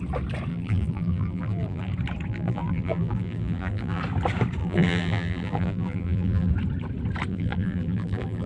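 Wet gill net being hauled in over the side of a fishing boat, water trickling and dripping off the mesh, with scattered small clicks and knocks over a steady low hum. A single sharp knock about five seconds in.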